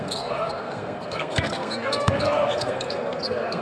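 A basketball being dribbled on a hardwood court, a series of sharp bounces, with faint voices of players and crowd in the arena.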